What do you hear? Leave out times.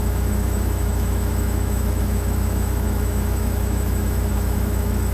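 Steady low hum with a thin high-pitched whine over faint hiss, unchanging throughout.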